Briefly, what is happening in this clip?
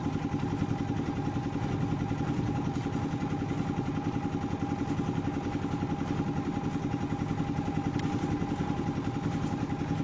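Concrete mixer's engine running steadily at a constant speed, with a steady whine over the low engine sound.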